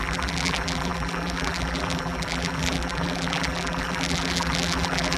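Waterfall's water rushing in a steady, even hiss with no breaks.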